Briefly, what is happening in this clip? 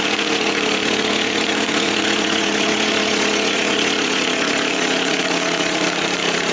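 Garden tractor engine running hard at high, steady revs while pulling a weight-transfer sled.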